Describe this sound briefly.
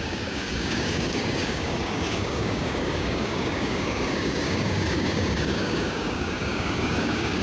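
Steady rush of lake waves washing in, mixed with wind buffeting the microphone.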